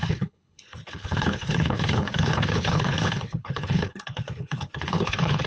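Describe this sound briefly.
Hand-cranked stainless steel pasta machine with its gears and smooth rollers clattering in a fast run of ticks as the crank is turned and dough is rolled through.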